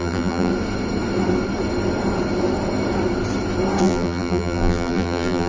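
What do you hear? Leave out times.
Semi-automatic cotton wick-making machine running steadily: an even mechanical hum with several steady whining tones, high and low, from its motor and rollers.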